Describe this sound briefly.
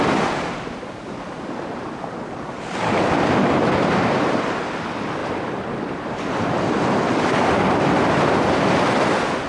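Ocean surf breaking on a sandy beach.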